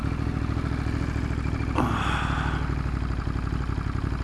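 Ducati Monster's L-twin engine running steadily while riding in traffic, heard from the rider's helmet camera. About two seconds in there is a short rush of noise and the engine note drops, then the engine settles into an even, rapid pulse.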